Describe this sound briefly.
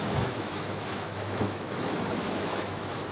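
Wind buffeting the microphone and waves rushing and splashing against the hull of a sailing catamaran motoring upwind, over a steady low hum of its engine.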